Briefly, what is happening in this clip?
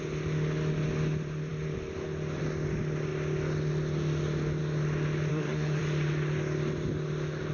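Motorboat under way at speed: a steady engine drone over water rushing and splashing past the hull, with wind on the microphone.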